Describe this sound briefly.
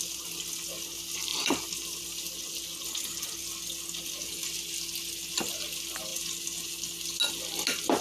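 Metal fork stirring chicken salad in a ceramic bowl: soft mixing with a few sharp clinks of the fork against the bowl, over a steady low hum.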